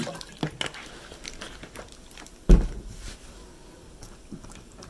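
Light clicks and scrapes of a plastic spoon and a plastic water bottle against a ceramic bowl as a little water is added to a flour paste and stirred. One thump about two and a half seconds in is the loudest sound.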